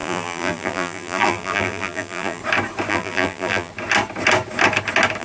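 Knurled black-oxide stainless steel thumb screws being turned by hand to tighten the truss clamps on a telescope's upper tube assembly: a run of irregular small clicks and rubbing.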